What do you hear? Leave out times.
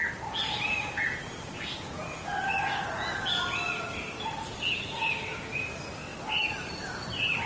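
Many birds chirping and singing over one another in a morning bird chorus, with a thin steady note repeating through much of it.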